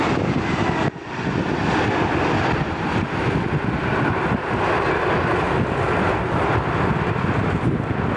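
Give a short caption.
Engines of a Boeing 747-400 freighter landing: a steady jet roar with a high whine that slowly falls in pitch.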